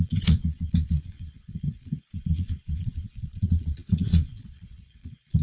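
Typing on a computer keyboard: a fast, irregular run of keystrokes with a couple of short pauses.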